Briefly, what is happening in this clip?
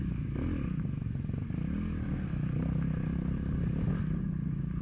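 KTM dirt bike engine running hard under load, the revs rising and falling as the rider works the throttle along a rough trail, heard from on the bike, with rattling and knocks from the bike over the terrain.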